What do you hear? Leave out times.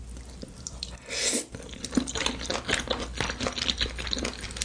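Close-miked wet, sticky eating sounds: a stream of fine mouth clicks and smacks from chewing.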